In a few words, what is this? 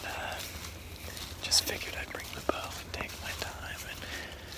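whispering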